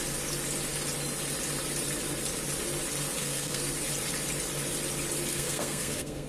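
Chicken pieces frying gently in oil and juices in a clay tagine over a gas flame: a faint, steady sizzle with a low hum underneath.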